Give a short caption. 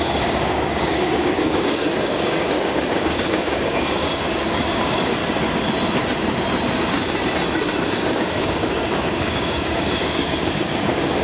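Freight train cars rolling past close by: a steady, loud rumble and clickety-clack of steel wheels on the rails.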